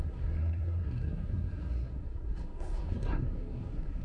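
Diesel engine of a MAN KAT 4x4 truck running at low speed, a steady low drone heard from inside the cab.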